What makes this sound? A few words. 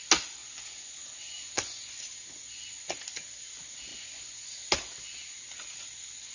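chopping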